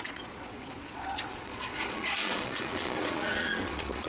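Wet mouth sounds of a person eating rice and saucy chicken adobo with the fingers: scattered smacks and clicks, with a louder burst about two seconds in as a handful goes into the mouth.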